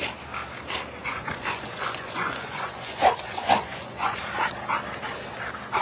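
A dog panting hard and fast, close by, a rapid string of short huffs, out of breath from running.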